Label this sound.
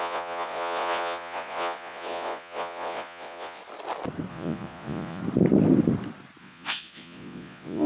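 air rifle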